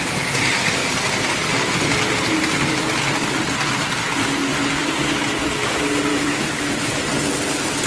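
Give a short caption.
Model trains running on the layout: a continuous rattling rumble of small wheels on track, with an electric motor hum that wavers up and down.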